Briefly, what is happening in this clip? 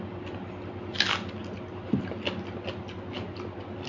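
Close-up eating sounds of rice and dal eaten by hand: fingers squishing and mixing the wet food, and chewing with small wet smacks and clicks.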